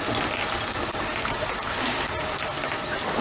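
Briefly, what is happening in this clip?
Light, scattered crackles and clicks over a faint hiss as dried incense herbs are dropped onto glowing charcoal in a clay pot.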